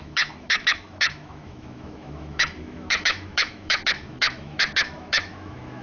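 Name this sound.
cockatiel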